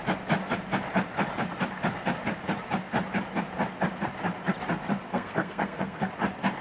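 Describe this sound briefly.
Steam locomotive hauling a passenger train under steam, its exhaust beating in a fast, even rhythm.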